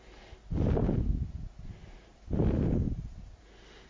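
A man breathing out twice into a close microphone, two soft noisy breaths each under a second long, about a second in and again near three seconds.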